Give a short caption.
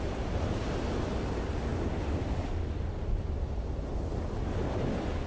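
Breaking ocean waves and rushing surf in the shallows, with wind buffeting the microphone as a low rumble.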